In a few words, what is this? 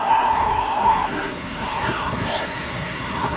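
aircraft carrier deck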